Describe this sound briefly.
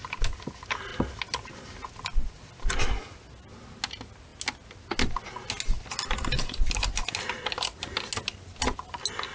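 Hand screwdriver driving the mounting screws of a single-pole light switch into its wall box: irregular metal clicks and taps, with a few short rustling bursts.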